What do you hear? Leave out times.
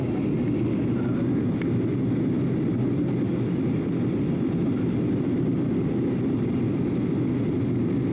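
Steady cabin noise of a jet airliner descending on approach: a constant low rumble of engines and rushing air as heard from a window seat.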